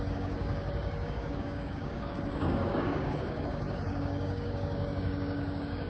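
Kubota KX080-4 midi excavator's diesel engine running, with a steady hydraulic whine that drops out and returns while the upper structure slews round. A brief louder rush of noise comes about two and a half seconds in.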